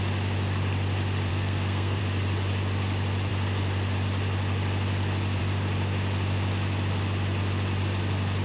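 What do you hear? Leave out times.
Motorboat engine running at a steady speed: a loud, even, low drone.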